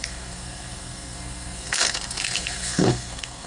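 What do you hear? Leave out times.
Thin protective plastic film being peeled off a handheld oscilloscope-multimeter's LCD screen.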